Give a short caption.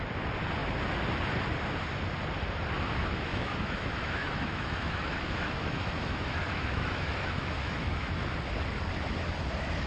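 Steady wind rushing over the microphone of a camera mounted outside a Cessna 182, with the plane's engine underneath, as it lands and rolls out on a dry lakebed.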